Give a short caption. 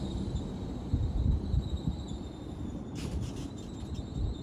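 LNER Azuma train moving slowly past along the platform, giving off a steady high-pitched whine over a low rumble.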